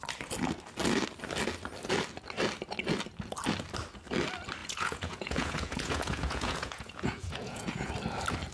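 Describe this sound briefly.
Shiny plastic Takis chip bag crinkling as it is handled and turned over, a loud, dense run of crackles.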